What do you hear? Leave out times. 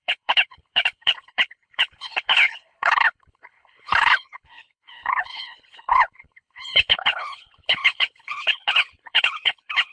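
Common moorhen calling: a rapid, uneven series of short, sharp notes.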